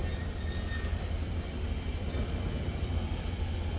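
Steel sliding gate rolling along its ground track, driven by a BFT Deimos AC gate operator: a steady low rumble.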